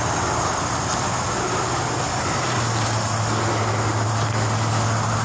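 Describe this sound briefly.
Insects, crickets among them, chirping in a steady chorus, with a low steady hum beneath.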